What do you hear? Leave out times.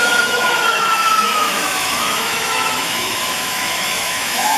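Electric sheep-shearing handpiece running steadily as its cutter shuttles back and forth over the comb, clipping through the fleece. It gives a continuous high whir with a faint whine that wavers in pitch.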